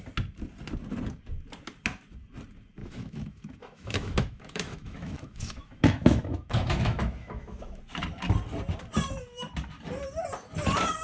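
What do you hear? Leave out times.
Irregular knocks, taps and scraping as a flexible black trim strip is worked loose from a caravan's wooden wall panel, with a few heavier thuds.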